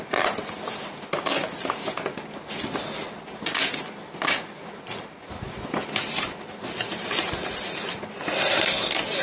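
Paper envelope being torn open and handled: several short, sharp rips and crackles, then a longer rustle near the end.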